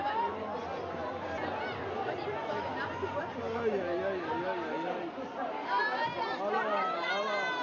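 Match-side sound of a women's football game: several voices calling and shouting at once, many of them high, over steady background chatter from the pitch and the stands.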